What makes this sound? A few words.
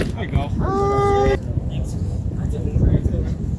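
baseball glove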